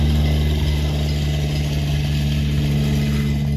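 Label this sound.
engine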